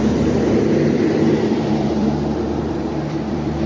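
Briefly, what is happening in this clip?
LHB passenger train pulling out, its last coaches and rear generator power car rolling past at low speed.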